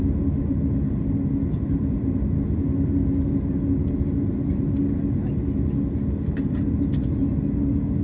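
Airliner cabin noise heard from inside the cabin on the ground: the engines run at idle as a steady low rumble and hum. Two faint clicks come about six and a half seconds in.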